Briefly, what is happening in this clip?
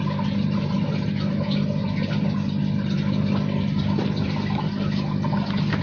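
Steady low hum under an even, water-like hiss.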